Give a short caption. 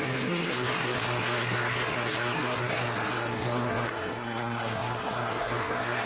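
Formation of Pitts Special aerobatic biplanes passing overhead, their propeller engines droning together.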